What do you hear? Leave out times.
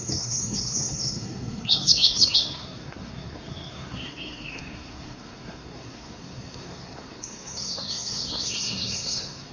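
A small songbird singing four short phrases of quick, high repeated notes.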